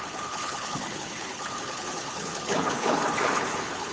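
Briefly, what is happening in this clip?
Automatic case-packing machine running: a steady mechanical hum with a thin high whine that cuts in and out several times.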